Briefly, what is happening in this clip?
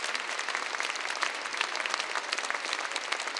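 Audience applauding.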